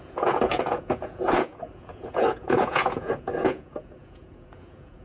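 Clinks and knocks of small hard skincare bottles and containers being handled and set down on a tabletop, in two short clusters about a second apart.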